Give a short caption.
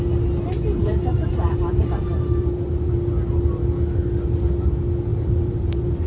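Steady Airbus A330 cabin noise: a constant low rumble with a steady hum.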